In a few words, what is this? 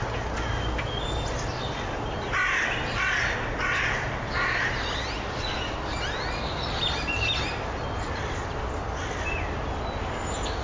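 crow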